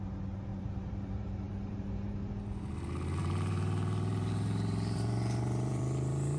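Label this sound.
car engine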